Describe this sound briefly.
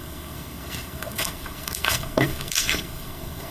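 Thick white slime being pressed and squished by fingers, giving scattered small clicks and pops.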